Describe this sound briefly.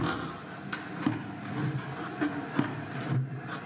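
A long metal ladle scraping and knocking against the sides of a large metal cooking pot as thick haleem is stirred, with many irregular sharp clicks. A steady low rumble runs underneath.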